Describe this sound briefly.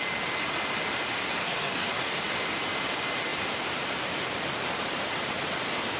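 Garrett GTCP85 gas-turbine auxiliary power unit running steadily under electrical load, its alternator lighting a bank of bulbs: an even rush of turbine noise with a faint high whine through it.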